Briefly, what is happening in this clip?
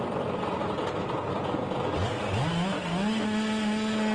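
Log splitter's motor running steadily.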